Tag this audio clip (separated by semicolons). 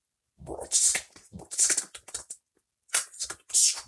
monster; creature; space; weird; gabber; clicking; bug; Insectoid